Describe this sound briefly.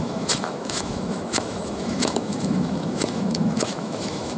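Fallkniven Idun knife being batoned through a branch with a wooden baton to split wood off its side: sharp wooden knocks.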